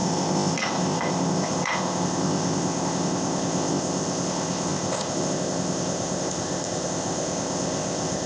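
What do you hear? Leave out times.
Steady electric machinery hum made of several low tones.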